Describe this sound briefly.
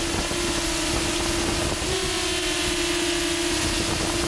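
Storm 8 drone's electric motors and propellers running in flight.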